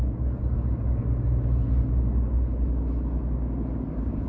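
An engine running steadily at constant speed, giving a loud, even low drone.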